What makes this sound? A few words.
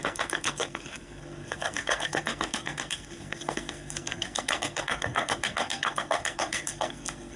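spatula stirring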